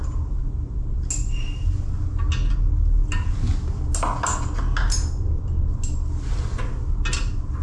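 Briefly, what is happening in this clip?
Metal valve-seat cutter pilots clinking and pinging against each other and the rack as they are picked out and tried for a tight fit in the valve guide: scattered sharp clinks.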